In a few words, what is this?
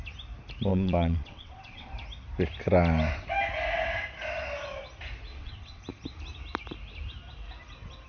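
rooster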